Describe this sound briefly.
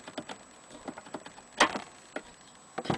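Irregular clicks, taps and short metallic rattles from handling a gramophone's chromed sound box and tone arm by hand, with several quick rattling bursts.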